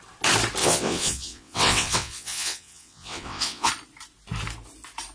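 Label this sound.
handling noise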